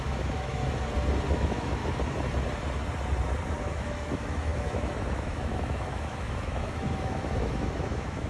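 Diesel engines of heavy road-building machines running at work close by, a Cat CS11 soil compactor and a Komatsu GD655 motor grader: a steady, loud low rumble with machinery noise.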